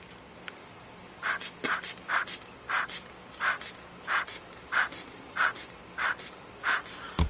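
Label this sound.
air puffs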